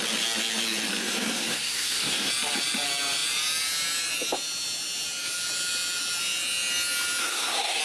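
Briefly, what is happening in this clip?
Handheld Dremel-type rotary tool running at high speed with a buffing bit pressed against a metal part; its whine sags in pitch and recovers several times as the bit is loaded and eased off.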